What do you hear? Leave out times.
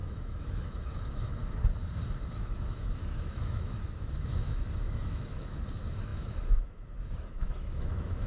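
Wind buffeting an action camera's microphone over rushing, splashing sea water as a stand-up paddleboard rides a wave.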